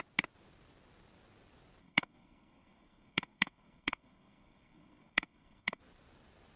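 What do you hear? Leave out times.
Computer mouse button clicking: about sixteen sharp clicks, some single and some in quick pairs, over a faint hiss.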